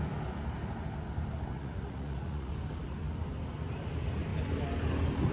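Street traffic with motor scooters passing along the road, their engines a steady rumble. One scooter swells louder near the end as it passes close.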